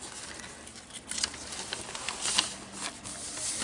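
Paper rustling as the thick, handmade pages of a junk journal are handled and turned by hand, with a few short sharp clicks and taps in the middle.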